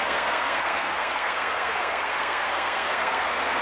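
Steady, even rushing noise with no engine note, voice or separate events in it: seashore ambience such as surf or wind.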